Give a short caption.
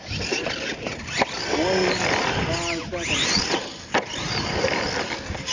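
R/C monster truck's electric motor whining up and down in pitch as it is revved hard, again and again, with knocks as the truck lands off a jump and tumbles on the dirt.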